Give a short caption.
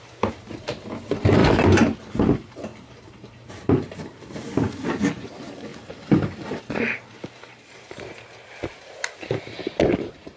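Irregular knocks and clunks with a faint low hum underneath.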